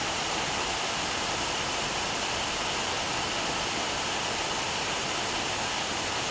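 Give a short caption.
Waterfall pouring over a rock ledge into a plunge pool: a steady, even hiss of falling water.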